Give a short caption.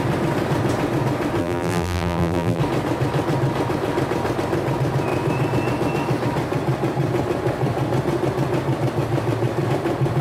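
CNY E960 embroidery machine stitching a design: a steady, rapid needle chatter throughout.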